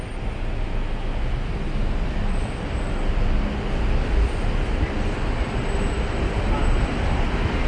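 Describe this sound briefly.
Street traffic.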